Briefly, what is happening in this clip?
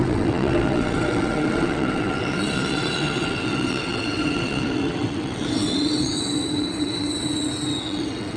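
Metro train running on the track.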